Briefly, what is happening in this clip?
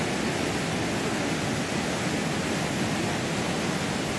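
Kivach waterfall, a large lowland waterfall, rushing with a steady wash of falling water and rapids.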